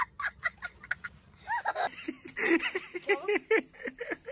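A young child laughing hysterically in rapid, high-pitched 'ha-ha' bursts, several a second, turning into louder, lower-pitched laughter from about halfway through.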